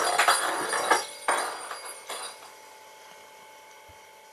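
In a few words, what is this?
toy ball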